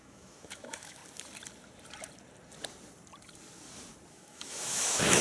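A small hooked fish splashing at the water surface on a float-rod line, with scattered light splashes and clicks, then a louder stretch of splashing near the end as it is pulled from the water.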